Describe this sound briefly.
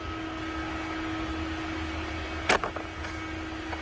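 A steady machine hum, one even tone over a low rumble, with a few short clicks and knocks scattered through it.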